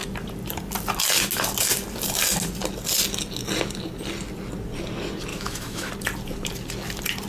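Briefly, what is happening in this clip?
Close-up eating sounds: chewing with soft clicks, broken by several loud crackling crunches of fried pork rinds being snapped and bitten.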